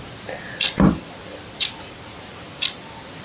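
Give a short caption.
Hands kneading shaving foam in a plastic tub: soft, irregular squishing and handling noises.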